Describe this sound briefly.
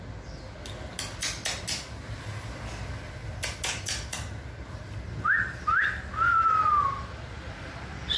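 White-rumped shama singing: a few sharp clicks.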